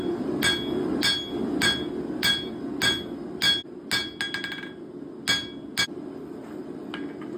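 Rounding hammer striking a red-hot 3/16 by 3/4 inch steel flat bar on an anvil to smooth a forged leaf. There are about seven evenly paced blows, roughly one every 0.6 seconds, each with a short ring from the anvil, then a few more spaced-out strikes.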